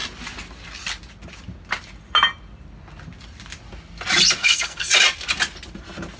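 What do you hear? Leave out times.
Cardboard box being handled and set up: irregular scraping, rubbing and knocks of cardboard.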